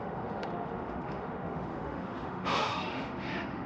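A person's short sharp breath out, like a gasp, about two-thirds of the way through, with a softer second breath just after, over steady background noise.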